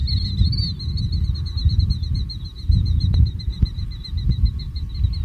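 Killdeer giving a long, rapid trill of short high notes that fades out about three and a half seconds in, over a low rumble of wind on the microphone.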